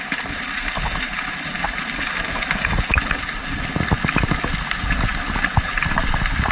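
Underwater ambience recorded through a camera housing: many short, irregular clicks and crackles, with a brief cluster of sharper clicks about two and a half seconds in, over a low rumble.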